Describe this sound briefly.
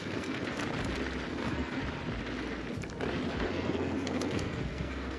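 Mountain bike descending a dirt trail: tyres rolling over rough ground with steady noise, and many sharp rattles and knocks from the bike, under a low rumble.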